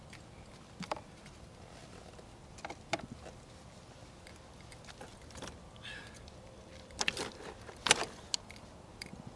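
Scattered short knocks and clicks from fishing line and a landed fish being handled in a kayak, loudest in a cluster near the end, over a steady low rumble.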